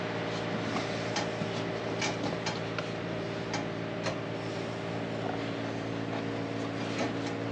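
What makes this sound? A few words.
machine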